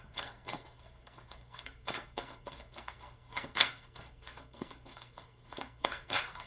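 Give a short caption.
Tarot cards of a Crystal Visions deck shuffled by hand: an irregular run of soft snaps and flicks of card on card.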